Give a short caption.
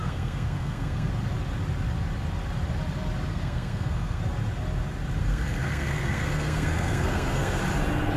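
Steady low rumble of a car's engine and tyres on a snow-covered road, heard from inside the cabin.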